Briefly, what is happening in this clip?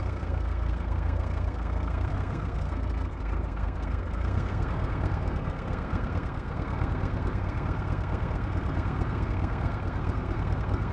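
Cummins V504 naturally aspirated V8 diesel of a 1982 Ford Cargo 1517 idling through a nearly straight-piped twin exhaust, warming up after a cold start.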